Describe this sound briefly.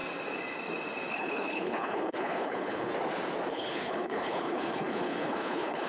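New York City subway train's stainless steel cars moving past along a station platform.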